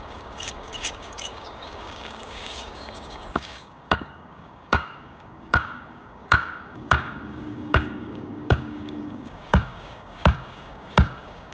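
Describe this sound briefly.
An axe head knocking on the top of an upright wooden stake, driving it into the ground.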